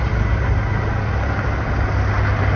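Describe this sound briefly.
The 1970 Ford 8000 dump truck's engine running steadily as the truck drives slowly across a gravel lot.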